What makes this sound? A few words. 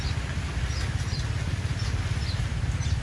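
bird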